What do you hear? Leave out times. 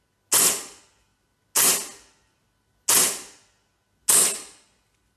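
WE Tech Beretta M92 gas blowback gel blaster pistol firing nine shots into a chronograph.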